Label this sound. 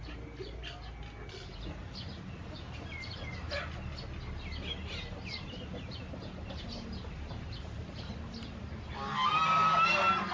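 chicken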